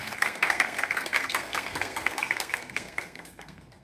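Audience applauding, a dense patter of hand claps that dies away near the end.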